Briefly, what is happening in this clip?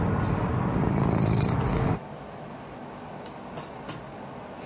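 Domestic orange-and-white cat purring close to the microphone, a steady low rumble that swells and eases with its breaths.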